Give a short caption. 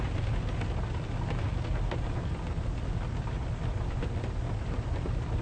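Light rain falling on a 2001 Pontiac Grand Prix, heard from inside the car.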